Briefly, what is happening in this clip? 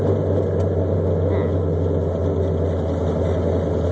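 Pontiac 428 V8 of a 1975 Trans Am, with a Holley/Edelbrock carburettor, running under light load at low road speed, heard from the hood beside its open-element air cleaner.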